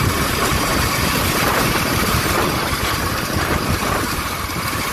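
Steady engine and road noise from a vehicle travelling along a paved road, with an uneven low rumble.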